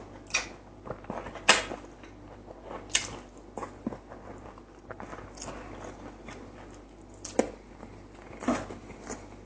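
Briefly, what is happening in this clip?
Close-up chewing and biting as a man eats lightly salted pickled tomatoes and fried potatoes, with wet mouth sounds. A fork clicks and scrapes against the plate every so often.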